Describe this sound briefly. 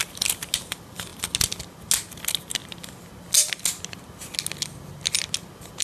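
Scattered clicks of plastic Beyblade parts being handled.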